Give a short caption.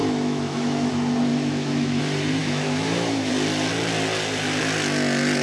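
Lifted mud truck's engine revving hard as it churns through a mud pit.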